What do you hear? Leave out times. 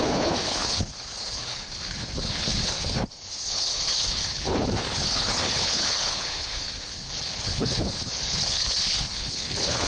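Wind rushing over the microphone and skis sliding on groomed snow during a fast downhill run, the noise swelling and easing.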